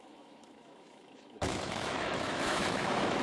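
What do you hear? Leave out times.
Demolition blast.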